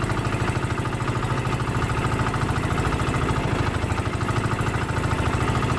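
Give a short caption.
A small outrigger fishing boat's engine running steadily under way, with a fast even beat and no change in speed.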